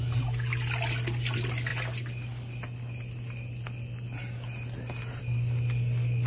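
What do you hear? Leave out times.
Crickets chirping steadily in an evenly pulsed trill.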